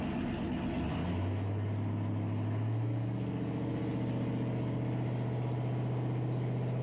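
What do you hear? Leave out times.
1974 Century Resorter's 302 Ford V8 inboard running loud with no mufflers.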